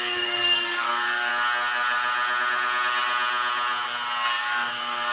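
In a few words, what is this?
rotary tool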